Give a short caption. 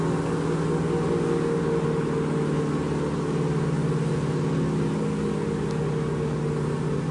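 Steady hum of a hovering drone's propellers, several close pitches wavering slightly, getting a little quieter over the stretch.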